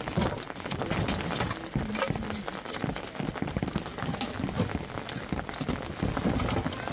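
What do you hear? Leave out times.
Split firewood clunking and knocking as pieces are picked up from a woodpile and handled, a stream of irregular wooden knocks. Rain pattering steadily underneath.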